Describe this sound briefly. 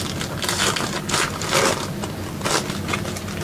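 Foil wrapper of a Panini Phoenix football card pack crinkling and tearing as it is opened by hand.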